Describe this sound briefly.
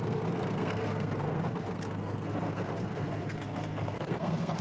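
Mini tracked bulldozer's small engine running steadily as the machine drives, with its tracks crunching over gravel.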